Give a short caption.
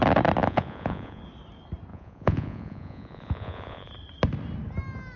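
Aerial fireworks display: shells bursting with sharp bangs and loud stretches of crackling.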